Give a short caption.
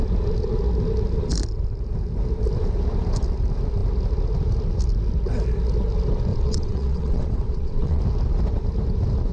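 Loud, steady wind rush and road rumble on a bike-mounted GoPro's microphone while riding a road bike at about 24 mph, with a few sharp clicks scattered through.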